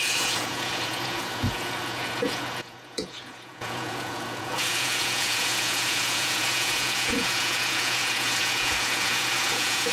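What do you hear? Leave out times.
Pork belly and vegetables sizzling in a frying pan as a wooden spatula stirs them.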